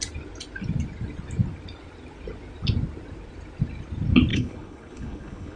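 Soft, wet squishing and clicking of fried egg being torn apart by hand and eaten, in irregular bursts, with a louder bump about four seconds in.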